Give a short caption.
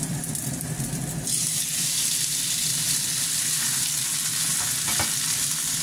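Shallots and garlic frying in a little oil.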